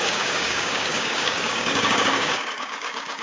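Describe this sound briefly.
Rushing water and wind noise of a boat under way.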